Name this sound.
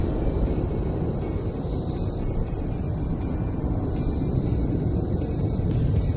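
jet airliner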